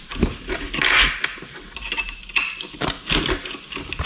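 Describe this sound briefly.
Cardboard and paper rustling, crinkling and knocking as a cat plays in boxes and packing paper.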